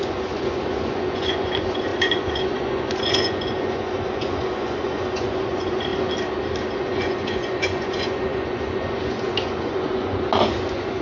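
Cashews, almonds and coconut slices dropped by hand onto rice in a metal pot: scattered light clicks and small ringing taps, the loudest near the end, over a steady low hum.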